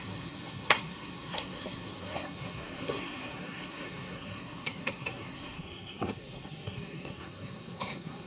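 Metal spoon stirring in an aluminium pressure cooker, clinking against the pot several times, the sharpest clink about half a second in, over a steady hiss from the pot cooking on the gas flame.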